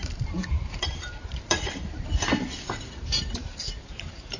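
Cutlery clinking against plates and bowls during a meal: a scatter of sharp clinks at irregular intervals over a low background rumble.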